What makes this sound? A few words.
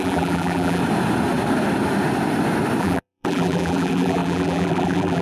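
ocean surf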